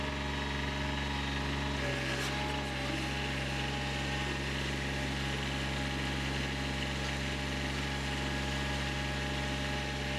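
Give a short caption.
A few knocks and rattles.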